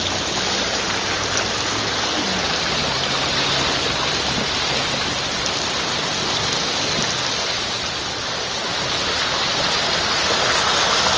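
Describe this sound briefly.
Rain and floodwater running through a street, a steady hiss; the water is pooling and flowing because blocked storm drains cannot carry it off. A faint low hum runs underneath.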